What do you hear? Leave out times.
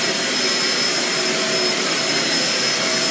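Shark Navigator Swivel upright vacuum cleaner running steadily on carpet, with a steady high whine over its motor noise.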